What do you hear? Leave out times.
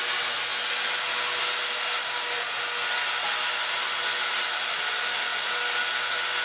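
Router spindle on a homemade CNC gantry mill running at speed while it cuts slots in a white sheet: a steady whine over a constant hiss.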